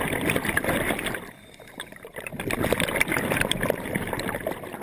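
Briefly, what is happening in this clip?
A scuba diver's regulator breathing heard underwater through the camera's waterproof housing.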